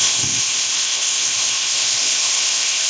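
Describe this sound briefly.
Chopped onion, carrot and pepper sizzling steadily in oil in a frying pan.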